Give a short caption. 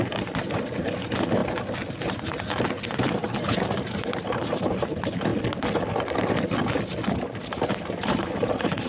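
Wind rumbling on the microphone, with constant crackling and knocking from rolling over the pavement.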